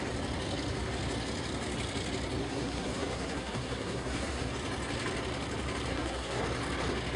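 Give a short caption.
Freight train rolling through a yard: covered hopper cars' wheels clacking and rumbling over the rail joints, over the steady low running of a diesel locomotive.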